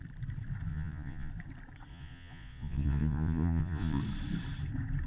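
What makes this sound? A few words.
underwater noise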